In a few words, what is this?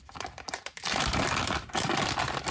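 plastic bag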